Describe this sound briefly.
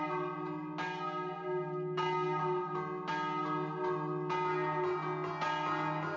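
Stationary bronze church bells of a three-bell De Poli peal in E-flat, cast in 1947, struck by hand with ropes pulled on their clappers in a Friulian scampanottata.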